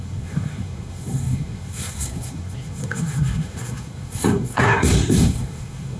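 Pencil faintly scratching on drawing paper, then a pink rubber eraser rubbed back and forth on the paper in about four quick strokes two-thirds of the way through, the loudest sound.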